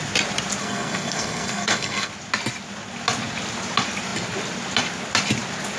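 Forks and spoons clinking and scraping against plastic bowls as people eat, a sharp click every second or so over a steady hiss.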